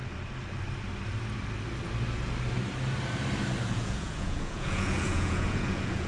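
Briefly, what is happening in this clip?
A motor vehicle's engine running close by.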